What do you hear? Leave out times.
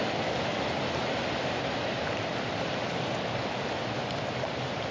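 Steady rushing and churning water from an inland cargo ship's propeller wash and stern wake, slowly fading as the ship moves away.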